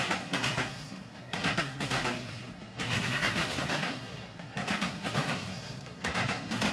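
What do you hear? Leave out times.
Norfolk Southern double-stack intermodal freight train passing close by.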